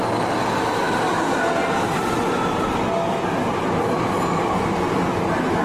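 Steady noise inside a Hankyu 1300 series train car in a subway station, with the doors closing partway through.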